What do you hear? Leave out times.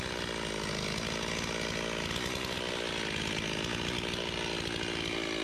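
Chainsaw engine running steadily with a slightly wavering pitch.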